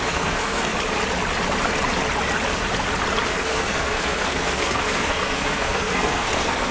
small stream sound track
ambient recording of a small stream in Auckland New Zealand part 1 - this is within earshot of a road though mostly usable
brook, creek, river, small, stream, water